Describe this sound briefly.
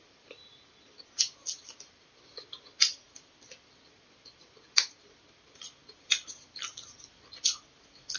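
Close-miked chewing of grilled potato: sharp crunches and wet mouth clicks at an irregular pace, with quiet gaps between them.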